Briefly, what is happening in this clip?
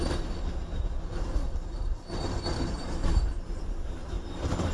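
An MBTA commuter rail train's coaches roll past at close range.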